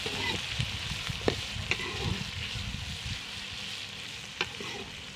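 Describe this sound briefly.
Sliced onions sizzling in hot ghee in a metal karahi, stirred with a metal ladle that clinks sharply against the pan a few times.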